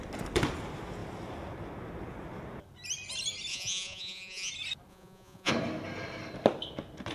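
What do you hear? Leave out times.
BMX riding noise, tyres rolling on hard ground.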